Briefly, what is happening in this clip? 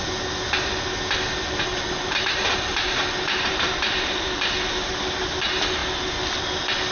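TIG welding arc on thin-wall stainless steel pipe, a steady hiss and hum.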